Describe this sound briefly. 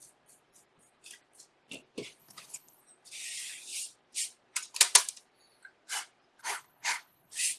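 Paper towel wiped back and forth with isopropyl alcohol over a graphics card part to clean it, a series of short swishing strokes.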